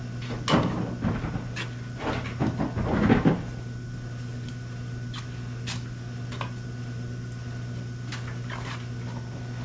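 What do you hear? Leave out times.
Mahindra 1626 tractor's three-cylinder diesel engine on a cold start after glow plug cycling. A few clicks and knocks come first.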